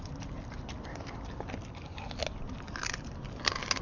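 German shepherd mix dog chewing raw food with wet, crunchy bites: light clicks at first, then several louder crunches in the second half.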